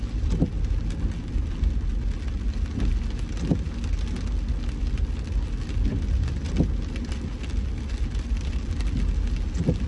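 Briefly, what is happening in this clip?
Car driving in rain: steady low road rumble under a hiss of rain.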